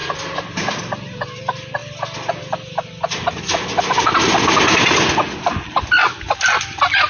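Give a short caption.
Desi country hens clucking in a wire-mesh cage while one is being caught by hand.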